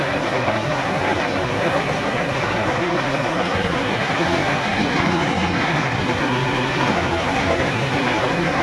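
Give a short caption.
Tracked rice combine harvester running as it cuts rice, its engine and threshing machinery going together.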